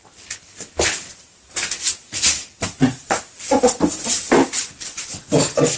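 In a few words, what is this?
ferret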